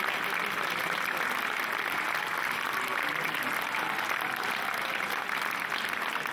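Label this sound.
applause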